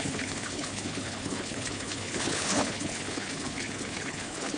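Water at a full rolling boil in a small stainless-steel saucepan with an egg in it: a steady bubbling that swells a little about halfway through.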